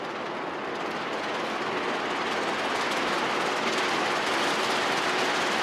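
Large paper cone fitted over a loudspeaker woofer, rattling and rustling as the driver shakes it with very low frequencies that the paper makes audible. The rushing noise builds steadily louder, then cuts off suddenly near the end and gives way to a steady low hum with tones above it.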